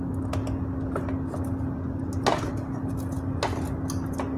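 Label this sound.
lamp housing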